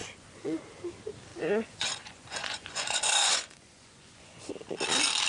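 Plush toys being handled and moved about close to the phone, with rustling, scraping and small metallic clinks, and a few brief wordless vocal sounds.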